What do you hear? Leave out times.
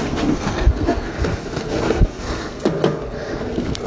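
Mountain bike riding a dirt singletrack: a steady rush of wind and tyre noise, with scattered sharp knocks and rattles as the bike goes over bumps.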